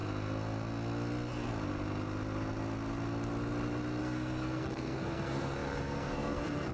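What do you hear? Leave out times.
2006 Kawasaki KLX125 dirt bike engine pulling hard on the road, its pitch climbing steadily.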